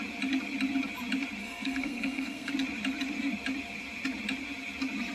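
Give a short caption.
Artillery Sidewinder X2 3D printer running a print: the stepper motors hum and warble as the print head moves, over a steady high fan whine, with many quick irregular ticks from the moving head.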